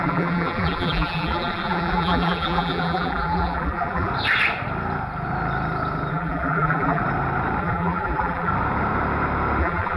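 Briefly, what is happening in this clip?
Go-kart engine running hard on board the kart, its pitch rising and falling with the throttle.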